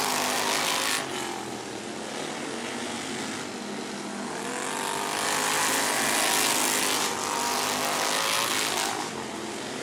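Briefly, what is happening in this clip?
Several racing lawnmower engines running hard around a dirt oval.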